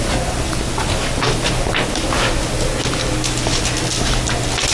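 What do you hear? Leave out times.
Slow, cautious footsteps on dusty attic floorboards littered with wood scraps and debris: scattered small crunches and ticks.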